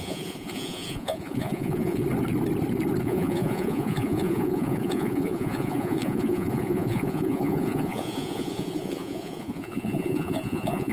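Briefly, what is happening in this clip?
Scuba diver breathing through a regulator, heard underwater.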